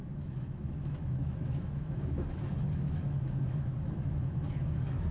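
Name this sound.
train horn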